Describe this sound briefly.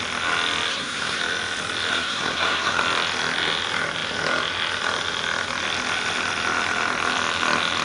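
Handheld percussion massage gun running steadily with a high motor whine, its head pressed against the back of the thigh through denim jeans.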